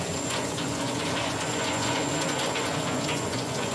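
Rainwater leaking through a shop roof and falling in drips and thin streams into open steel drums that hold water, a steady, dense pattering full of rapid ticks.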